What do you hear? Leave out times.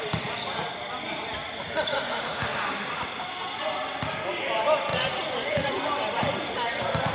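A basketball bouncing on a hard court, with repeated short thuds, under the voices of players calling to one another.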